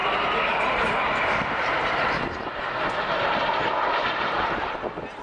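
Jet noise from a formation of Alpha Jet trainers passing overhead: a loud, steady roar that fades away as the formation moves off.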